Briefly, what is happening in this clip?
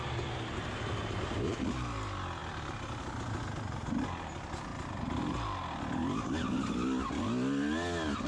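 1999 Honda CR250R's single-cylinder two-stroke engine being ridden on and off the throttle, its pitch rising and falling over and over with each burst of revs.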